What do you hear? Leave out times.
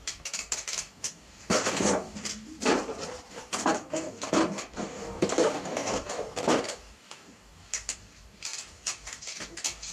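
Wind-up toy chick's clockwork mechanism running.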